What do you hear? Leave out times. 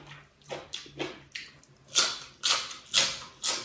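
A person chewing crunchy raw green vegetables with a mouthful of stir-fried food, with many crisp crunches and mouth sounds throughout.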